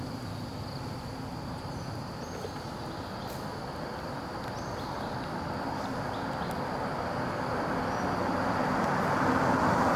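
A motor vehicle passing. Its engine and road noise grow steadily louder over the second half and are loudest near the end.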